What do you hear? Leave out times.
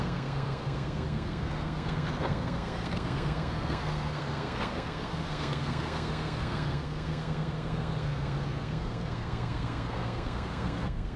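Boat engines running with a low, steady drone, under the loud rush of waves, water and wind buffeting the microphone.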